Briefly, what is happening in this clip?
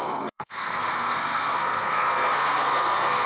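Jet airliner engines on landing approach.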